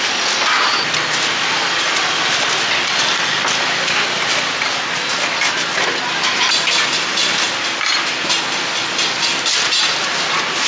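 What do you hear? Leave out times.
Cleaver chopping a fried scallion pancake on a wooden cutting board: sharp knocks at uneven intervals, with metal tongs clinking against a steel container, over a steady background hiss.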